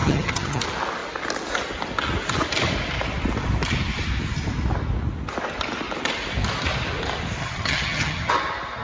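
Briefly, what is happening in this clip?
Ice hockey skates scraping and carving on rink ice, with a stick knocking the puck and repeated thuds and knocks.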